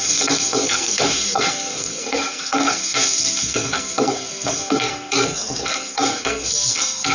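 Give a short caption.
Sliced onions and spices sizzling in oil in a non-stick frying pan while a spatula stirs, scrapes and taps against the pan.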